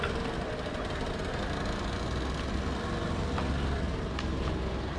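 Street ambience dominated by the low, steady rumble of a motor vehicle engine idling, with faint voices and a few short clicks.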